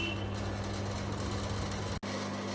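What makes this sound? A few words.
aquarium air pump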